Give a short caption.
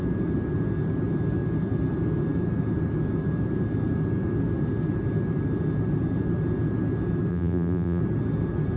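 Steady in-flight cabin noise of a Boeing 757-200 heard from inside the main cabin: a deep, even rush of engine and airflow noise with a thin steady high tone above it.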